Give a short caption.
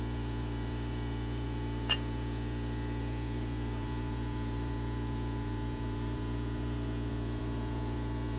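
Air compressor running steadily: an even mechanical hum.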